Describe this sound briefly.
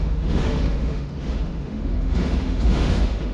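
The bus's diesel engine and Allison automatic gearbox heard from inside the saloon.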